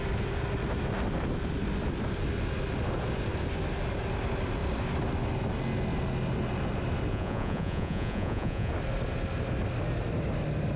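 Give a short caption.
Yamaha MT-03 motorcycle engine running at a steady cruising pitch under heavy wind rush on the microphone.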